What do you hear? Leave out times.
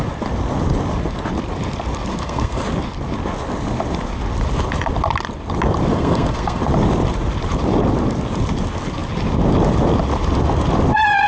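Mountain bike riding down a snowy trail: a rough rumble of tyres and wind on the camera.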